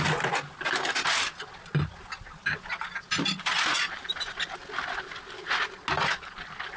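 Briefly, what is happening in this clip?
Hand-scrubbing dishes with silicone scrubbing gloves in a stainless-steel sink: rubbing and scraping on a plate and a steel bowl, with irregular knocks and clinks of dishware against the sink.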